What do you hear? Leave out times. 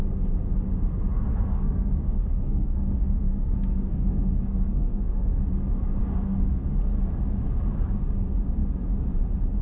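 Car driving, heard from inside the cabin: a steady low rumble of engine and tyre noise.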